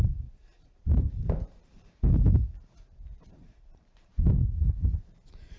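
Four loud, dull, low thumps and rumbles spread over a few seconds as a man gets down onto an exercise mat on a wooden floor and rolls onto his back.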